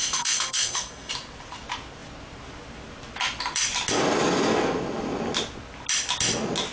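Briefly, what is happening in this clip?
Butane gas torch being lit: its igniter clicks several times in quick succession.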